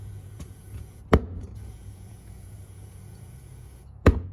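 Two sharp, loud cracks about three seconds apart, each ringing briefly, over a steady low hum.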